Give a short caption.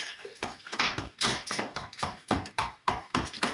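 Hammer striking a cold chisel in quick repeated blows against brick, with a sharp metallic clink to each strike.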